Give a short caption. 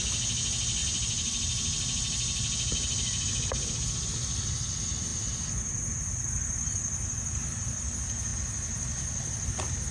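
Garden ambience: a steady high drone of insects over a low rumble.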